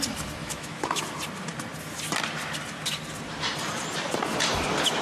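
Tennis balls struck by rackets during a baseline rally on an indoor hard court: sharp pops, the clearest about a second in and a little over two seconds in, over a low arena hush.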